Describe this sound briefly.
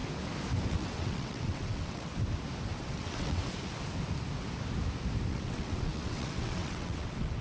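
Ocean surf breaking and washing up a sandy, rocky shore.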